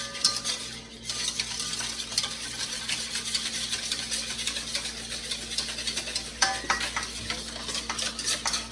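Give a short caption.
Wire whisk beating instant pudding mix and milk in a stainless steel mixing bowl: continuous rapid scraping and clicking of the wires against the metal bowl, the mixture still thin and not yet thickened.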